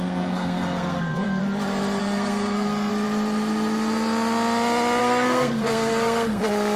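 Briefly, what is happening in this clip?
Honda CBR650R's inline-four engine running under way at a steady cruise.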